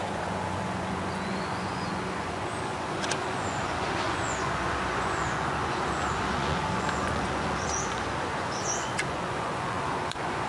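Outdoor background ambience: a steady low rumble with scattered short bird chirps and a few sharp clicks, the loudest near the end.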